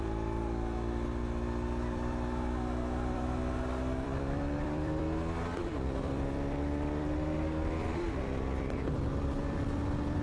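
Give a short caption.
A single-cylinder KTM RC 390 engine accelerates on the highway, its pitch climbing.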